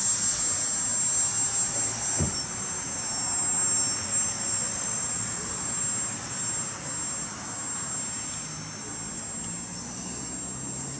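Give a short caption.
The motor and propeller of an RC paramotor (an Oxy 1.0 paraglider wing with a BackPack XS motor unit) buzzing as it circles, the pitch rising and falling with throttle and distance.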